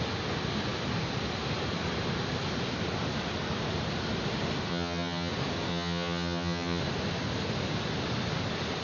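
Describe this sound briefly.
Mountain waterfall, white water rushing steeply over boulders close by.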